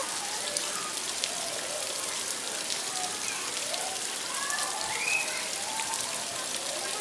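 Steady rain falling, a constant hiss dotted with many small drop ticks, with faint indistinct voices in the background.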